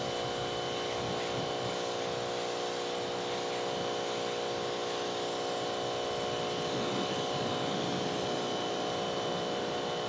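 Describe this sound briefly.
Pressure washer running steadily: an even machine tone from its motor and pump under the hiss of the water jet spraying a car's bodywork and wheel.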